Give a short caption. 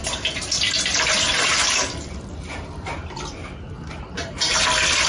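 Water poured from a plastic mug into a stainless steel bowl, in two pours.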